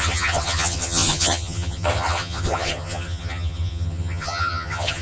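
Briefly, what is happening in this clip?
Muddy water in a drainage ditch sloshing and trickling as barefoot workers wade through it and dig with a shovel. There are a few sharper splashes.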